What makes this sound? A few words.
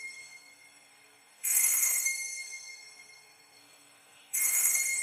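altar bell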